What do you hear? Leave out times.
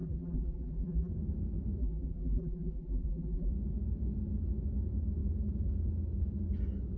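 Cabin noise of an Airbus A320-family jet on its takeoff run and initial climb: the engines at takeoff power over a heavy, deep rumble.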